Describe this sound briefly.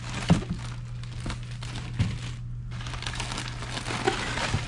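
Brown kraft packing paper crinkling and rustling as bottles of motor oil are lifted out of a cardboard box, with a few knocks as the bottles are handled.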